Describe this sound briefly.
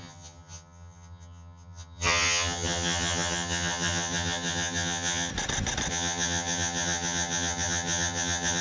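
A few light clicks.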